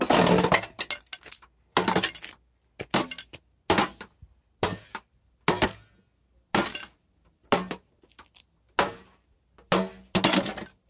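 A stainless-steel Crock-Pot slow cooker being slammed down onto concrete again and again, about once a second, each strike a sharp metallic crash with a short clatter and ring.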